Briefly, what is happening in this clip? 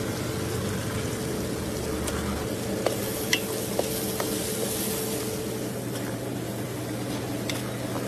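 Chopped onion and tomato masala frying in oil in a large pan: a steady sizzle over a low hum, with a few light clicks of a spoon against the pan.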